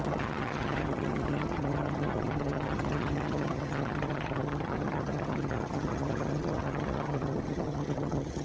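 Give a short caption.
Heavy wind rushing over the microphone of a moving motorcycle, with the engine's steady running low underneath.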